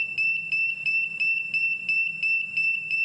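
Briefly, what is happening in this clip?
Automatic cooking machine's buzzer beeping rapidly in a high, steady tone: its prompt to add oil to the wok.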